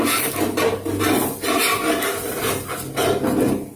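Spatula scraping around and under the edge of a crisp dosa in a non-stick pan, loosening it from the pan: a run of short scraping strokes.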